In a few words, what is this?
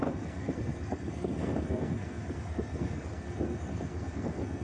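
diesel locomotive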